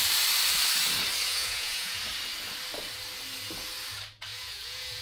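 Wire cup brush spinning on a cordless power tool, scrubbing the welds of a freshly fabricated steel turbo dump pipe: a loud, harsh hiss that starts abruptly and eases off slowly. It breaks off briefly near the end, then goes on quieter.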